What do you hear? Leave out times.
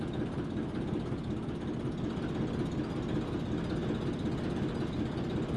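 ALCO S4 and S7 switcher locomotives' six-cylinder turbocharged diesel engines idling, a steady, unchanging low drone.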